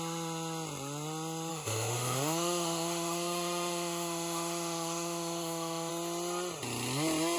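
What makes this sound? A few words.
chainsaw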